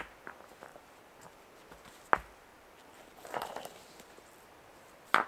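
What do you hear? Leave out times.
Stones being handled and set down, knocking against each other, with brief rustling scrapes of forest-floor litter.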